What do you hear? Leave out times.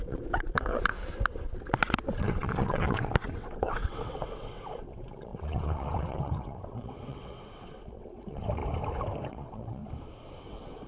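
Scuba diver breathing through a regulator underwater.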